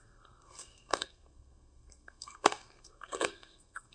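Close-miked eating: chewing and biting of soft, marshmallow-topped rainbow pastry. Three sharp, wet mouth clicks stand out, about a second in, near the three-second mark and just after.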